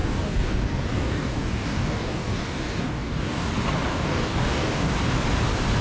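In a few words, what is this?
ocean surf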